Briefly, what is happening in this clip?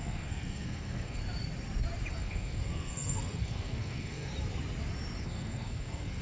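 Outdoor field ambience: an irregular low rumble of wind on the microphone under a steady high-pitched hiss.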